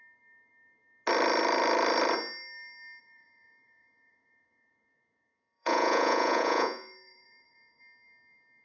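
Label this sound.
telephone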